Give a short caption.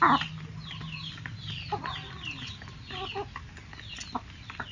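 Flock of Barred Plymouth Rock hens clucking while feeding, with a few louder calls and scattered sharp clicks and taps. A dense high chirping runs underneath throughout.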